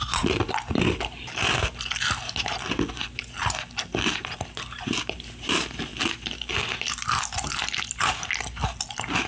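Close-up crunchy chewing of Choco Songi, chocolate-capped biscuit mushroom snacks: a steady run of irregular crisp crunches as the biscuit is broken down with the mouth closed.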